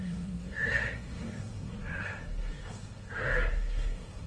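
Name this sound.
breathing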